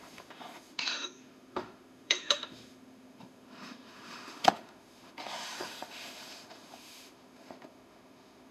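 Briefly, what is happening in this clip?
Cardboard shipping boxes handled on a hard countertop.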